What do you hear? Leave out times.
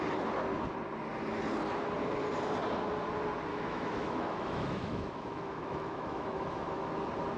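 Kaabo Wolf King GT electric scooter's dual hub motors whining steadily under way.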